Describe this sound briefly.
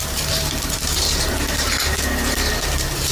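Spatula stirring coffee beans, rice and coconut roasting in a pan over a wood fire: the grains patter and scrape against the pan.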